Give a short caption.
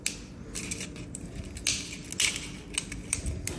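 Hard 3D-printed plastic parts being handled: irregular sharp clicks and small scrapes as the pieces are turned and fitted together in the hands, with a few dull knocks later on.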